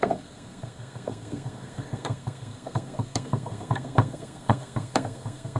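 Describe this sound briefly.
A screwdriver backing out small screws from a refrigerator's plastic cover panel: irregular light clicks and ticks of the tool on the screws and plastic, over a faint steady low hum.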